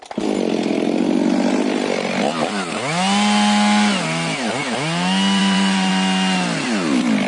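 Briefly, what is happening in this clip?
STIHL MS 500i chainsaw sawing the felling cut through a spruce trunk.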